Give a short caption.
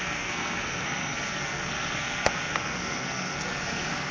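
Steady hum of kitchen ventilation.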